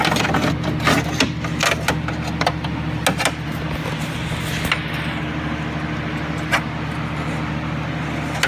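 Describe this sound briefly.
Irregular metallic clicks, taps and rattles of a magnet pickup tool probing inside a car door's hollow lower cavity, knocking against the door's inner sheet metal while fishing for a dropped lock cylinder. A steady low hum runs underneath.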